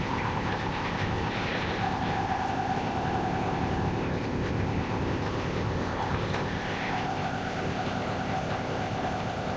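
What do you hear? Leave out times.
Go-kart running continuously, its engine pitch rising and falling as it speeds up and slows down.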